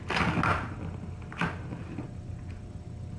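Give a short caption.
Cats batting the balls around plastic ball-track toys.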